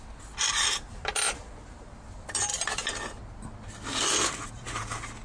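Small metal pieces clinking and scraping against each other in four short bursts, the third a quick run of ticks.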